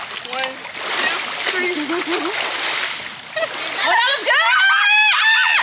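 Pool water splashing as people in the water shift and climb onto each other's shoulders. Near the end come loud, long, high-pitched yells from several women as one of them stands up.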